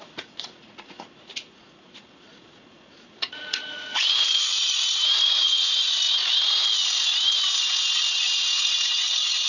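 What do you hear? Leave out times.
Angle grinder cutting into a metal wheel rim, throwing sparks: a loud, high-pitched grinding screech over a wavering whine.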